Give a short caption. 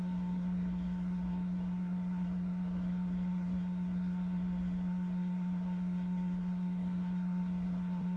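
Steady electrical hum: one low, unchanging tone with fainter higher tones above it, and no other sound.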